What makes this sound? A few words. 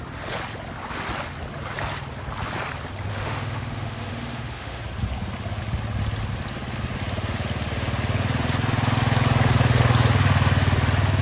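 wading footsteps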